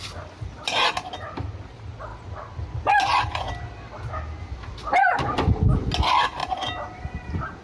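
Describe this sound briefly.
Chickens clucking and squawking.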